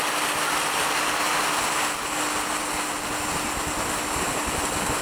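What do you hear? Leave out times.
Steady rushing wind noise on the microphone of a camera riding a chairlift.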